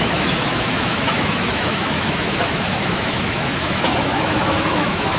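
Rain falling steadily, an even hiss that holds at one level throughout.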